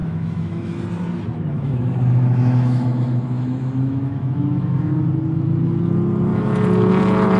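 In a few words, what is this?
race car engine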